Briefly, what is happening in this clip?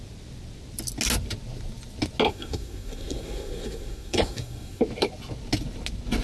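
Scattered light knocks and clicks, a dozen or so spread out with quiet between, as tools and a beech block are handled and set down on a wooden workbench during pencil layout.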